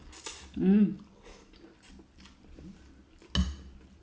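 Noodles slurped into the mouth about half a second in, followed by a short hum of the voice. Metal fork and spoon scrape and clink against the glass bowl, with one sharp clink about three and a half seconds in.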